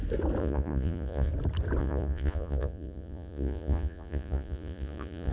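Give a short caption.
Surf whitewater churning and gurgling right at the microphone, with a constant low rumble and many sharp splashes and knocks.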